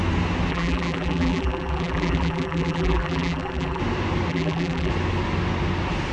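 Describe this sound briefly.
Marine diesel engines of a container ship and its tugboat running steadily, a constant low droning hum with a steady pitch.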